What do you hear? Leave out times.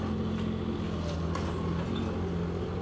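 Terex TC16 mini excavator's diesel engine running steadily as the machine backfills, its pitch shifting a little under hydraulic load, with scattered sharp clanks and knocks throughout.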